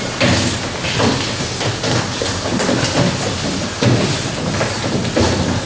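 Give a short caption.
Footsteps thumping on a raised wooden stage as a group of children walk on and line up, over the murmur and shuffling of a seated audience, with irregular knocks and bumps.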